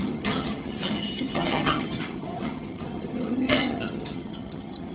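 Metal spoon clinking and scraping against a ceramic plate several times while cutting and scooping mango sticky rice.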